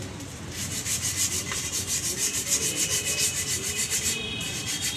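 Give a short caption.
Sandpaper scraping in quick, even back-and-forth strokes over the lining of a Hero Honda Passion Plus rear drum-brake shoe.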